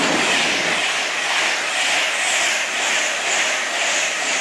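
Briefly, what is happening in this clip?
Class 390 Pendolino electric train passing through a station at speed.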